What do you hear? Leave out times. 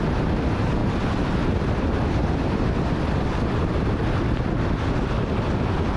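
Steady noise of a car driving on a wet road in the rain: constant tyre and wind rush with a heavy low rumble and no breaks.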